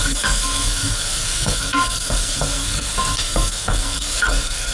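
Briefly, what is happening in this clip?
Diced onion and garlic sizzling gently as they sweat in rendered pork-belly fat in a stainless steel pot, while a wooden spoon stirs them, scraping and knocking against the pot.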